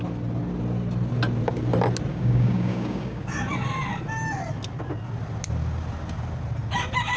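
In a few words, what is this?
rooster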